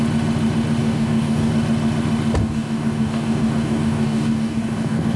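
Jeep Gladiator's engine idling steadily, with two short sharp clicks, one midway and one near the end.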